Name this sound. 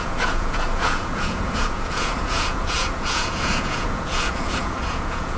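paintbrush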